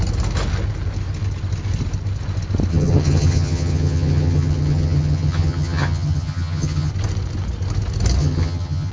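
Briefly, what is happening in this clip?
Old flatbed tow truck's engine starting after a few knocks.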